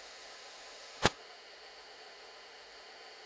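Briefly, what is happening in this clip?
Steady rushing of a creek pouring over a low rocky ledge, an even hiss of water.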